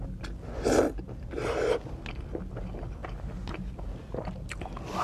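A person slurping noodles coated in sticky sauce, three short loud slurps with chewing and small mouth and chopstick clicks in between.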